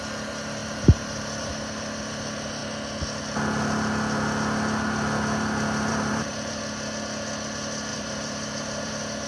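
Honda EU2000i inverter generator running steadily, with a sharp knock about half a second in. About three and a half seconds in, a 110-volt Lincoln welder strikes an arc and holds a short weld for about three seconds, louder than the generator, ending suddenly.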